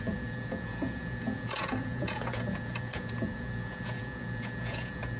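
A CD being set onto the spindle of a plastic CD player and the player handled: a few sharp plastic clicks and taps, the loudest about one and a half seconds in, over a steady low hum.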